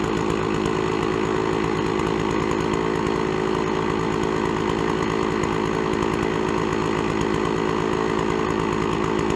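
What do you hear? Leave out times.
Stihl 660 two-stroke chainsaw on a PortaMill chainsaw mill, running steadily under load as it rips along a log.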